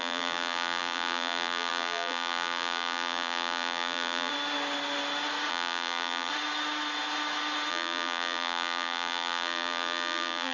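Countertop blender motor running at a steady pitch, blending frozen pineapple chunks in juice, then switched off near the end, its whine falling in pitch as it spins down.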